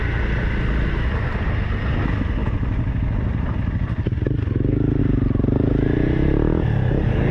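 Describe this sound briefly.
Motorcycle engine running while riding, its pitch rising and falling with the throttle.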